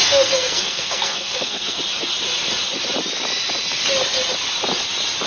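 Angle grinder fitted with a sanding pad, running and sanding the face of a glued-up wood block: a steady hiss of abrasive on wood with a thin high whine. It starts abruptly just after the start.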